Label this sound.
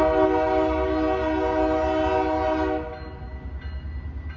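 freight train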